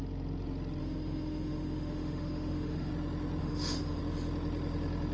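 Hitachi tracked excavator's diesel engine running steadily while the arm is lifted, with a steady hydraulic tone joining in about a second in. A brief high sound comes about three and a half seconds in.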